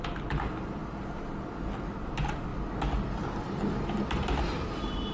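Computer keyboard being typed on: a handful of separate key clicks with pauses between them.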